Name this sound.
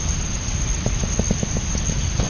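insect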